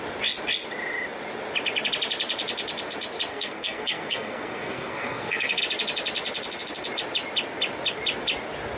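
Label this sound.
bulbul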